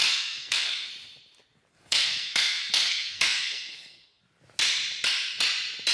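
Two short sticks clacking together in a partner drill: sharp strikes in sets of four, about 0.4 s apart, with a pause of over a second between sets, each strike ringing briefly in the room.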